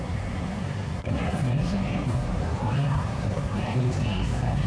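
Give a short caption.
Nippori-Toneri Liner, a rubber-tyred automated guideway train, running along its elevated guideway, heard from inside the front of the car: a steady low running hum with level motor tones.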